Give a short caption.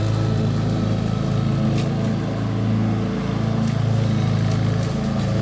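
Lawn mower engine running steadily, its level wavering slightly now and then.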